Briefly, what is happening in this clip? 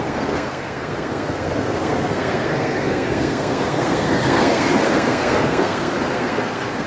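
Sea waves washing onto the shore.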